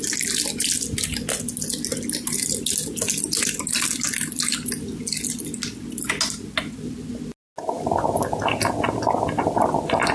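Vegetable broth pouring from a carton onto sliced yellow squash in a pot, faint, with many small splashes and drips. It breaks off sharply near seven and a half seconds in, followed by a faint steady noise with small ticks.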